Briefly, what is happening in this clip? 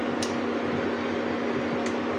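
Steady appliance hum with fan noise, with a few faint light clicks as the metal candle mould halves are handled.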